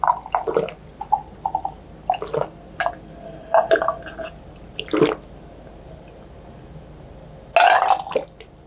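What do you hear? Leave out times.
Man drinking ice water from a glass mug in gulps, with small swallowing sounds and the ice shifting in the glass.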